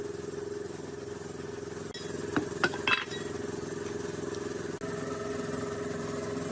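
A couple of sharp metal clinks about two and a half seconds in as the valve cover is pulled off a motorcycle engine's cylinder head, over a steady machine hum.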